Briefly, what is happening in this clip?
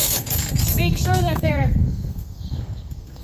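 A drill turning the winch shaft of a barn's roll-down side curtain to lower it. It runs steadily and loudly.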